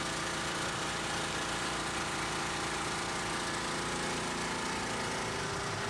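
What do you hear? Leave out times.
A food truck's generator engine running steadily at a constant pitch.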